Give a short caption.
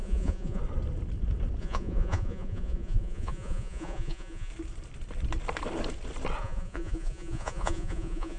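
Mountain bike descending a rocky, leaf-strewn trail, heard from a helmet camera: tyres crunching over stones and dry leaves, the bike rattling and clicking over bumps, and wind rumbling on the microphone.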